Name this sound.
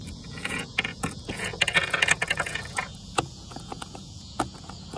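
rifle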